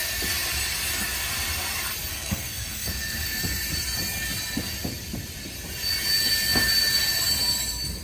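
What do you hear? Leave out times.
Freight train of tank cars rolling past, steel wheels squealing in several steady high-pitched tones over a low rumble.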